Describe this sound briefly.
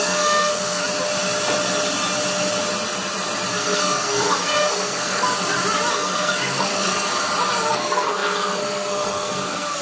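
CNC router spindle running with its bit cutting into a wooden plank: a steady whine over the hiss of the cut.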